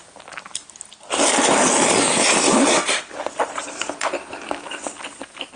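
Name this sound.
eating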